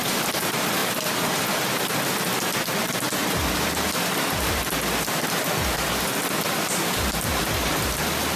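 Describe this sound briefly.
Steady rain falling.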